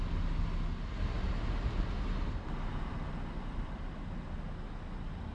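Steady outdoor background noise: a low, fluctuating rumble with a hiss over it, easing slightly in level partway through.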